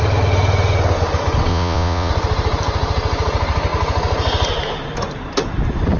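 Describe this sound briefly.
Motorcycle engine running as the bike is ridden slowly.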